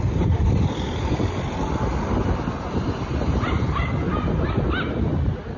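Cars driving past close by give a low rumble, with wind buffeting the microphone. From about three and a half seconds in, a small dog yips several times in quick short calls.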